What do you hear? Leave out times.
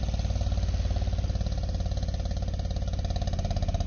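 Mazda Savanna RX-7 (SA22C) with a 13B rotary engine.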